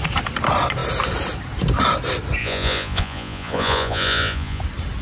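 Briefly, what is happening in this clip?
A man's short breathy sniffs and sucking noises while eating roasted snails, in several separate bursts.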